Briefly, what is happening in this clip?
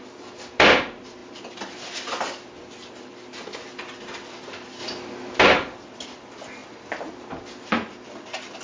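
Kitchen clatter.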